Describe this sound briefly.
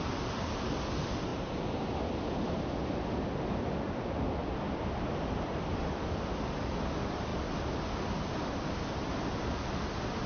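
Waterfall pouring steadily: a loud, even rush of falling water.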